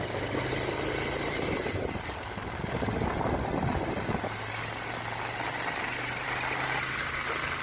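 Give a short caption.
Street sounds: a vehicle engine idling with a steady low hum that comes and goes, with people's voices talking nearby.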